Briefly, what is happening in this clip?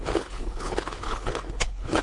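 Crushed ice being chewed close to the microphone: continuous dense crunching and crackling, with a spoon scooping through the bowl of ice.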